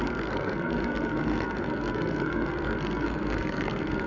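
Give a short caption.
Steady rushing wind and road noise on a camera moving along a street, with a faint steady whine.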